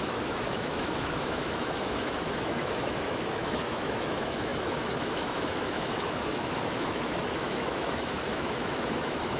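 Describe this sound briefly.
Mountain stream rushing over rocks in shallow rapids, with a small waterfall, a steady even rush of water.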